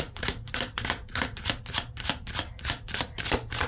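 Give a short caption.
Deck of tarot cards being shuffled by hand.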